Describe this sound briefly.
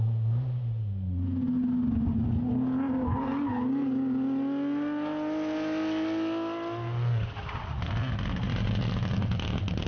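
Rally cars driven flat out, one after another: engines revving high and climbing in pitch through gear changes, with spells of tyre noise.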